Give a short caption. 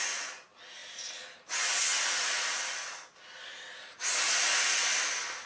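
Breaths blown by mouth into the valve of a large plastic beach ball, inflating it.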